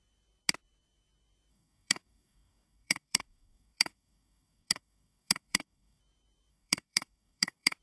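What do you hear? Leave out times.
Computer mouse clicking, about twenty sharp clicks at an irregular pace, several in quick pairs.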